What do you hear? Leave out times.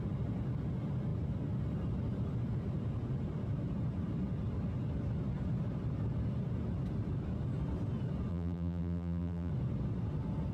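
Cabin noise of an Embraer 175 airliner in flight: a steady low roar from its two turbofan engines and the airflow, heard from a window seat.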